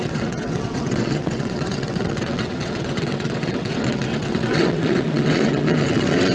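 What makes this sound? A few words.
race car engine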